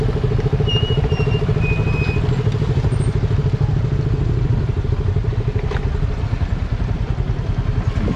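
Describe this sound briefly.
Motorcycle engine running steadily at an even pitch, with no revving.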